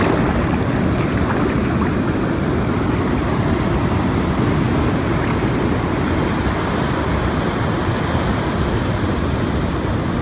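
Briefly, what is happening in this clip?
Steady rush of ocean surf and shallow seawater washing over a sandy beach. A few short sharp clicks.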